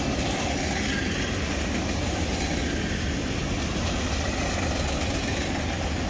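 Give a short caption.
Grain train's covered hopper cars rolling past at close range: a steady loud rolling noise of steel wheels on rail, with fine repeated wheel clicks, unchanging throughout.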